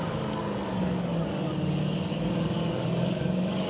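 First-generation Mercury Cougar's V8 held at steady high revs during a burnout, its rear tyre spinning in smoke. The car then pulls forward.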